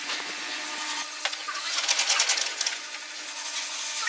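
Table saw cutting into a squared wooden post for a half-lap joint. Under a steady faint hum there are scattered clicks and a rasping stretch about two seconds in.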